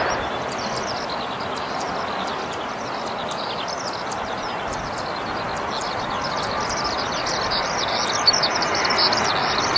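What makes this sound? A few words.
airliner, birds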